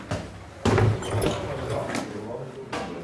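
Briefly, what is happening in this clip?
A door being pushed open.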